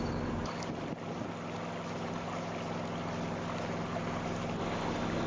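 Trimaran's engine running steadily as she moves along the river, with water rushing past the hulls and wind on the microphone. The hum briefly thins about half a second in, then carries on.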